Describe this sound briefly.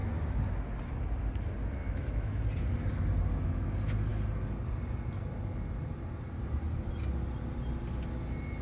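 Road traffic noise.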